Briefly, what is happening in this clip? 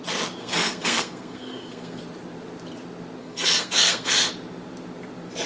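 Aerosol can of carburetor cleaner sprayed in short bursts through a carburetor: a string of brief hisses in clusters.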